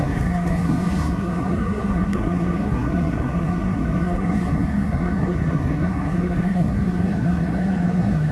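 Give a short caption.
Car engine idling with a steady low hum and a few higher steady tones, heard from inside the cabin.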